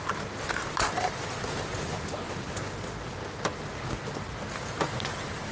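Pull-tab lid of a can of chili being cracked open: a few small clicks, then one sharp click about a second in. Later come a few light clicks and rustles as shredded cheese is handled and sprinkled into a pot.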